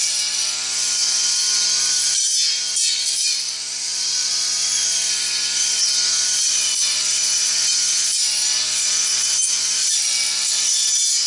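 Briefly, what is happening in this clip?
Engine brush cutter running at high revs while cutting grass. The engine note dips and recovers several times as the cutting head bites into thicker growth and takes load.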